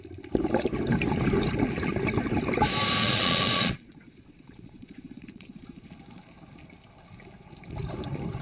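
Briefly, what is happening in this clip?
Scuba diver breathing through a regulator underwater.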